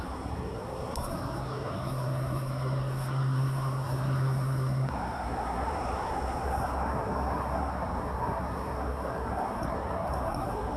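Steady outdoor background noise with a low hum that stops suddenly a little before the middle. A single sharp click about a second in, and faint scattered high ticks.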